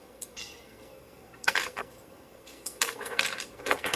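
Small hard plastic Lego pieces clicking and clattering as they are handled: a few light clicks, a loud clatter about two seconds in, then denser rattling over the last second.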